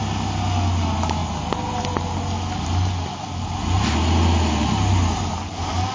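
Ford Explorer's engine pulling the SUV slowly up a sandy dirt track, its low rumble swelling twice as the driver gives it gas, with a few light clicks along the way.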